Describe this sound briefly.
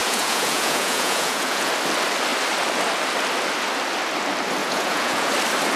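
Steady, even wash of choppy waves on open river water.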